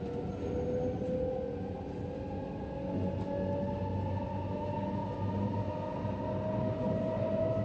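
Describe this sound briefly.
Cabin sound of a moving SMRT C751B metro train: the traction motors whine with a pitch that rises steadily as the train gathers speed, over a steady rumble of wheels on the track.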